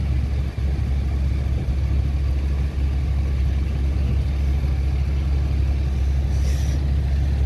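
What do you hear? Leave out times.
Wind buffeting the microphone: a loud, steady low rumble.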